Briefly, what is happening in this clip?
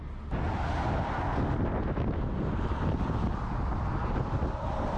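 Strong wind buffeting the microphone over the road noise of a motorhome driving at highway speed.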